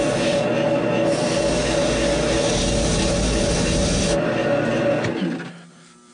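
Grizzly G0463 variable-speed wood lathe running with a steady hum while a hand-held abrasive hisses against the spinning foam blank. The hiss stops about four seconds in, and a second later the lathe is switched off and winds down to quiet.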